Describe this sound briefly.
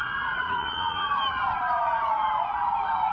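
Several police car sirens wailing at once, their rising and falling tones overlapping.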